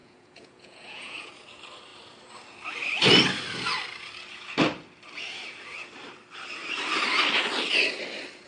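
RC truck's motor whining as it speeds up the ramp and launches into a backflip, then one sharp crack as it lands about four and a half seconds in. The motor whines again near the end as it drives off.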